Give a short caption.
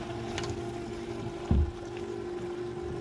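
Suzuki 140 four-stroke outboard idling steadily beside the aluminium boat, with a couple of sharp knocks on the hull.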